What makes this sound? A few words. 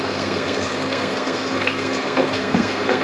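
spoon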